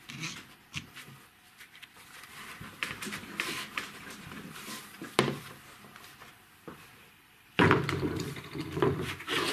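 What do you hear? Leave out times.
Handling noise of a homemade strap wrench built from square metal profile pipe and a toothed rubber belt: metal parts clicking and knocking against each other and on a wooden bench.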